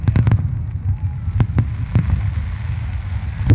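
Fireworks display: aerial shells bursting in a continuous low rumble of booms. Sharp bangs come in a quick run of three about a third of a second in, a few more around the middle, and the loudest near the end.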